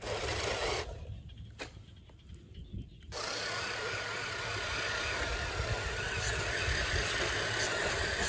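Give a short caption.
Electric motor and gearbox of a toy RC rock crawler whining as it crawls over loose dirt, the throttle cutting in and out many times.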